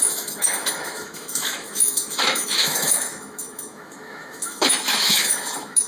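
A small dog's claws clicking and scrabbling on a tile floor in irregular quick bursts as it spins and lunges, loudest near the middle and again about four and a half seconds in.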